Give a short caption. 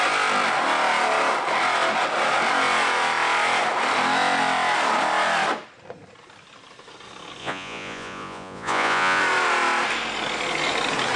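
Electric buffers polishing aluminum truck wheels, their motors whining steadily with the pitch rising and falling as the buffs are pressed on and eased off.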